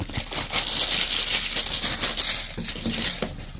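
Clear plastic wrapping crinkling as it is handled around a cardboard box, a dense crackle that dies down about three seconds in.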